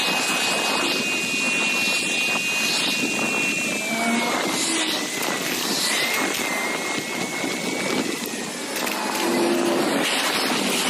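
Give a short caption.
Sped-up audio of a bicycle ride beside city traffic: wind noise on the microphone and passing cars.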